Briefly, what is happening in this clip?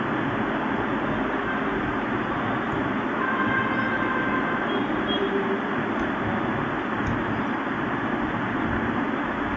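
Steady background hiss and room noise picked up by a phone's microphone.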